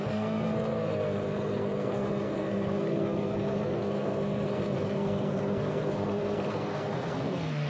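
A drag car's engine revs up, holds steady at high revs for several seconds, then drops back and revs again near the end.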